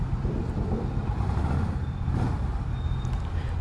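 Honda H'ness CB350's air-cooled single-cylinder engine running steadily as the motorcycle rolls slowly through a covered concrete parking garage.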